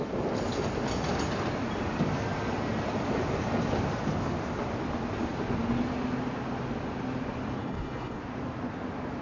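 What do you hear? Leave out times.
Wind buffeting the microphone, fading down.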